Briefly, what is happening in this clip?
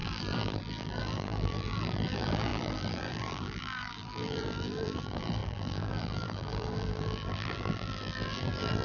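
Nitro glow engine and rotor of a Protos 700 radio-controlled helicopter flying aerobatics, a steady high-pitched running note that swings up and down in pitch as the helicopter manoeuvres.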